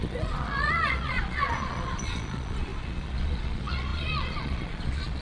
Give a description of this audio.
Sports ground in elementary school, Many children play football, Traffic sound, birds sound, Binaural recordings, Sony PCM D100+ Soundman OKM II